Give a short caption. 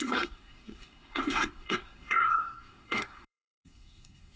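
Perforated metal ladle knocking and scraping against a large metal cooking pot while stirring thick meat gravy, each knock ringing briefly.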